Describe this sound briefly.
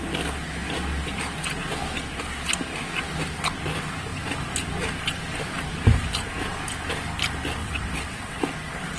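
A person chewing soft rice cake close to a clip-on microphone: many small wet mouth clicks and smacks.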